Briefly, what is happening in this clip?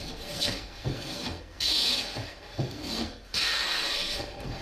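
Metal bench plane taking shavings along the edge of a white oak board.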